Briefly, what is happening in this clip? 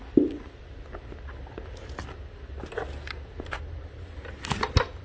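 French bulldog puppy scrambling on a fabric couch and mouthing a plastic toy bulldozer.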